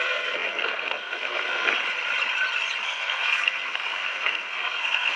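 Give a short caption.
Crawler bulldozer working: its diesel engine runs steadily under the metallic clatter and squeak of its steel tracks.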